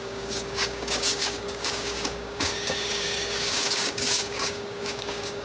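Soft white wrapping paper rustling and crinkling in irregular bursts as paper-wrapped matsutake mushrooms are handled and packed into a paper-lined styrofoam box. A faint steady hum runs underneath.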